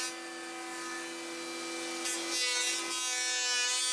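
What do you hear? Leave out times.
Electric hand planer starting up and planing a glued-up softwood board, its steady motor hum overlaid with the rasp of the blades cutting wood.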